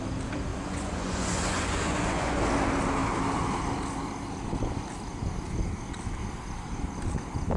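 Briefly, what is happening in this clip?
A car passing close by on the road.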